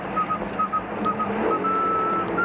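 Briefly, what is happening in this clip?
A person whistling a simple tune in short notes over steady street traffic noise.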